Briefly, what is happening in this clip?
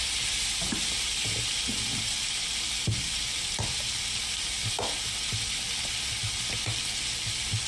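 Pork, tomato and onion sizzling steadily in a frying pan.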